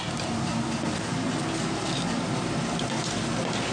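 Cut crab pieces being tossed by hand in thick chili seasoning in a metal basin: shells knock together in a few sharp clicks over a steady background hum.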